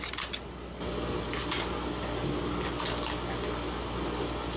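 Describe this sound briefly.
A few faint, sharp, irregularly spaced clicks of scissor blades snipping small nicks into the edge of a strip of shipping tape, over a low steady hum.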